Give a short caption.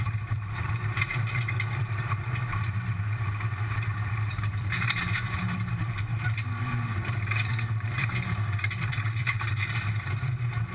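Rally car's engine running hard under load at a fairly steady pitch, heard from inside the stripped cockpit, with tyre and gravel road noise from the forest stage at speed.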